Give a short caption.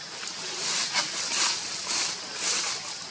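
Outdoor forest ambience.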